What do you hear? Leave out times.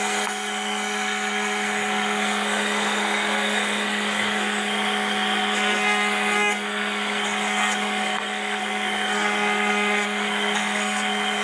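Bosch 1617 EVS router mounted in a router table starts up suddenly and runs at a steady pitch, chamfering the edges of small hardwood coaster pieces as they are fed by hand along the fence.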